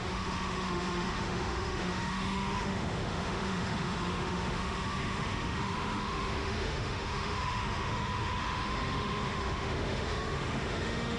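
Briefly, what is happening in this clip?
IAME KA100 100cc two-stroke kart engine run hard around a track. Its pitch climbs steadily along each straight and drops back sharply several times as the throttle comes off for the corners.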